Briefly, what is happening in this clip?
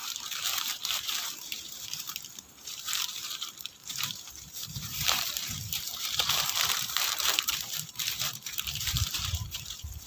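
Irregular rustling and crackling of leafy vines being handled at close range, with scattered small clicks and crinkles.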